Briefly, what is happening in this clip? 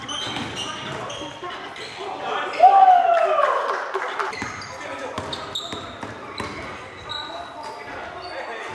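Live court sound of a pickup basketball game: a basketball bouncing on a hardwood floor and players' shoes hitting the floor, with players calling out, all echoing in a large gym. The sound comes in many short knocks.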